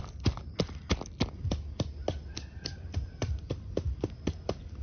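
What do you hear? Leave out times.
A knife chopping.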